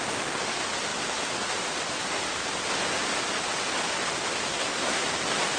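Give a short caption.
A steady, even hiss, brightest in the high end, with no chuffing beat or other rhythm and no change in loudness.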